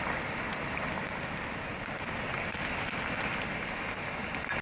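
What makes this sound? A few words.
frying food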